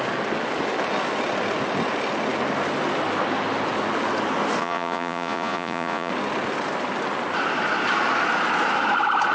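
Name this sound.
siren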